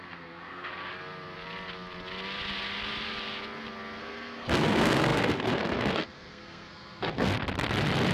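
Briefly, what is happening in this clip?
Snowmobile engine running steadily under way.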